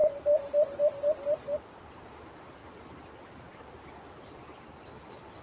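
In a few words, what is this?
dove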